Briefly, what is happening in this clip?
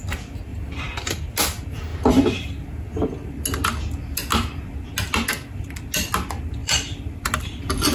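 Scattered sharp clicks of a metal spoon against a glass bowl of chopped tomatoes.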